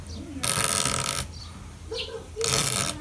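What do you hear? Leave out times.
Snap-off utility knife blade scoring a clear plastic sheet along a steel ruler.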